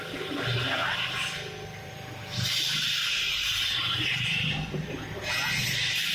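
Electric motor of a horizontal ribbon mixer running with a steady hum. A loud hissing rush comes in twice over it, from about two and a half seconds in and again near the end.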